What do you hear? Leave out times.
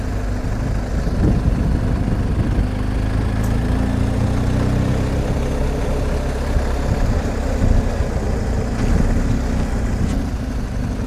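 BMW R 1250 GSA's boxer-twin engine running steadily at low revs while riding.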